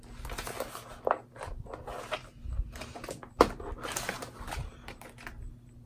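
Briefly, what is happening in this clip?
Clear plastic binder pocket sheets rustling and crinkling as they are handled and metal nail stamping plates are slid into them, with scattered light clicks and taps.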